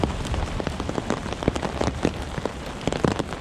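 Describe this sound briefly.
Heavy rain pouring down and pattering on surfaces.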